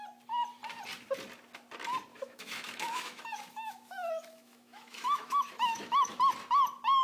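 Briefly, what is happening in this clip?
Five-week-old German Shorthaired Pointer puppies whimpering and yipping, with newspaper rustling under their paws.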